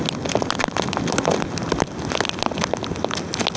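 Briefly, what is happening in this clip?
Hailstorm: steady heavy rain with dense, irregular sharp clicks of hailstones striking the window and nearby surfaces.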